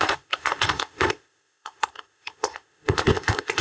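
Typing on a computer keyboard: a quick run of keystrokes, a few scattered taps, then another quick run near the end.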